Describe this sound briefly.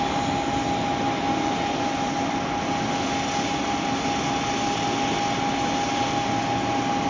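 Bombardier Dash 8 Q400 turboprop airliner, its two Pratt & Whitney Canada PW150A engines with six-bladed propellers running up to takeoff power: a steady propeller drone with a low hum.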